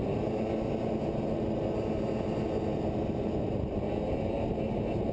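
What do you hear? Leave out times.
2007 Ski-Doo Rev 440 snowmobile's two-stroke twin engine under way, its pitch rising and falling several times as the throttle is opened and eased off.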